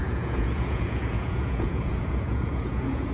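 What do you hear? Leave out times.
Outdoor city ambience: a low, uneven rumble of distant street traffic.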